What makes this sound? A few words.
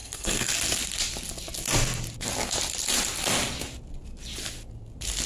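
bubble wrap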